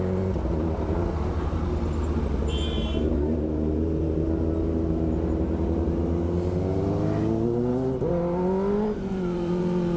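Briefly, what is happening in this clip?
Kawasaki Ninja ZX-10R's inline-four engine under way. Its pitch climbs and drops sharply several times through the gears.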